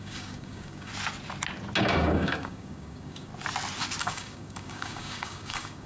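A few faint clicks and knocks in a quiet room, with one louder, longer thud about one and a half seconds in.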